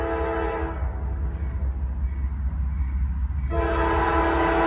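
Air horn of an approaching GE Dash 9 diesel locomotive sounding a multi-note chord. One blast cuts off about a second in, and a second blast starts near the end, over the train's steady low rumble.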